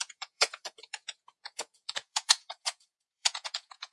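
Typing on a computer keyboard: a quick, irregular run of key clicks with a brief pause a little after three seconds in.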